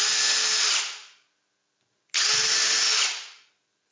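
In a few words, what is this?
drill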